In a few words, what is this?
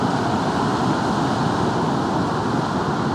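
ocean surf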